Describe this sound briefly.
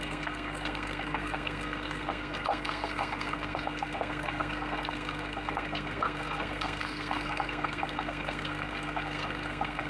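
Aquarium water trickling and bubbling, with scattered small drips and pops over a steady low hum.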